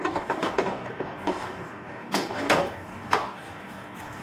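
Cavatelli pasta being tossed in a metal sauté pan on a gas range: a run of swishing tosses against the pan, the loudest a little past halfway, followed by one sharp knock.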